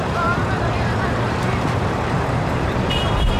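Outdoor background of distant voices, then a referee's whistle blown once near the end, a steady shrill blast a little under a second long.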